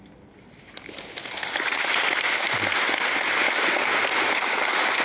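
Audience applauding after a cello piece, building up about half a second in and cutting off suddenly near the end.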